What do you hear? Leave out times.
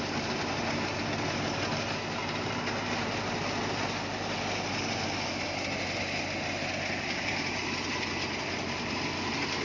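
Tractor-driven wheat thresher running steadily while being fed wheat, with a constant mechanical drone from the engine and machinery.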